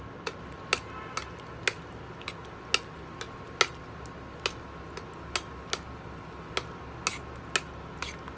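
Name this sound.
spoon on pan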